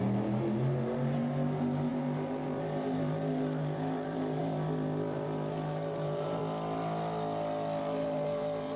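Classic Chevrolet pickup's engine running flat out as it drags a truck-pulling sled, rear tyres spinning on the dirt. The engine's pitch dips at the start, climbs over the next couple of seconds, then holds high and steady.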